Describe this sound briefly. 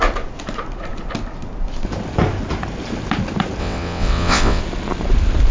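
Wood fire crackling in the stove under a large iron wok of water.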